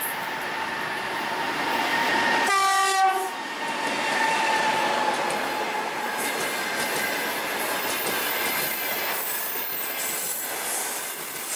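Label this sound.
passenger train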